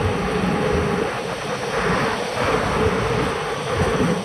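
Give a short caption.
Wind and road noise picked up by a bicycle-mounted action camera as the bike rolls along a paved road, with a steady hum underneath.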